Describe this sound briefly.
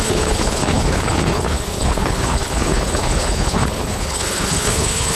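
Quadcopter's motors and propellers whining close to the onboard camera's microphone, the pitch wandering up and down as the throttle changes, with wind buffeting the microphone.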